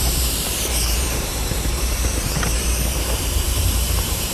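Steady hiss with a low hum underneath, with no distinct event: background noise while the wires are being soldered.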